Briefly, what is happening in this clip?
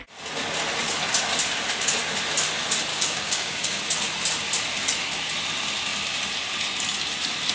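H0-scale model trains running on the layout. The first part is a low, rough rattle of wheels on track, heard from a camera riding on a train.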